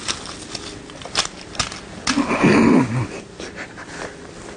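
Plastic toy tank pushed by hand over soil into plastic army men, giving a scatter of small clicks and scrapes. About two and a half seconds in there is a short, louder vocal noise from a person, not words.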